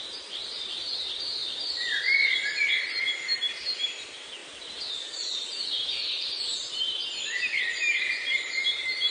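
A dense chorus of wild birds calling and singing, with many short notes sweeping down in pitch and overlapping. Lower, longer phrases join about two seconds in and again around seven seconds in.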